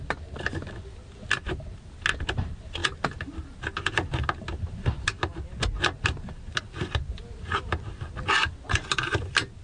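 Screwdriver and small hand tools working on a metal aftermarket short-shifter assembly: a run of irregular clicks, taps and scrapes of metal on metal.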